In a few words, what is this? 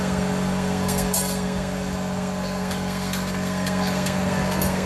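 machine hum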